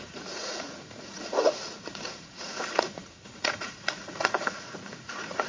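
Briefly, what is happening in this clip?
A sheet of paper being folded and creased by hand: soft rustling and sliding, with irregular sharp crinkles and clicks as the folds are pressed flat.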